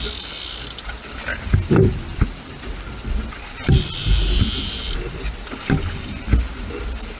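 Sharp knocks and bumps from a camera being handled and set in its mount, three of them about two seconds apart, over a low wind rumble on the microphone.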